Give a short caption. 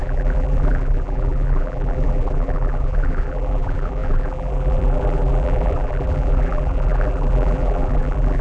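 Motorcycle engine running at cruising speed, its pitch rising and falling with the throttle, under a steady rumble of wind buffeting the microphone.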